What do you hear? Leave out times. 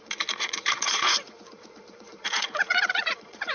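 Metal tools and engine parts clinking and clanking on the bench as a Suzuki DR-Z400 engine is taken apart: a string of separate sharp metallic strikes with short ringing.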